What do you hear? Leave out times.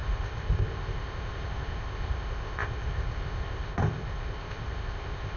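Steady low background hum, broken by a few light plastic taps and clicks as a trading card is handled and put into a rigid clear plastic card holder.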